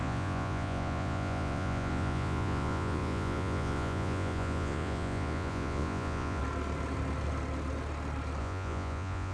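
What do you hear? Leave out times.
Diesel farm tractor engine running steadily under load while it pulls a rotary tiller through dry soil. Steady higher tones sit above the engine's low drone.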